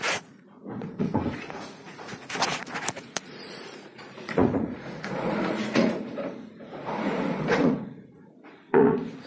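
Modular kitchen cabinet doors being opened and shut by hand: a run of clicks, knocks and clatter, with one sharp knock about eight and a half seconds in, the loudest.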